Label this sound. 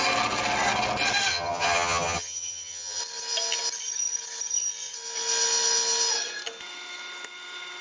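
band saw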